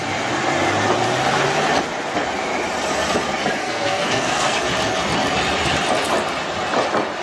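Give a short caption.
Hankai Tramway streetcar No. 502 passing close by, its wheels clicking over the rail joints.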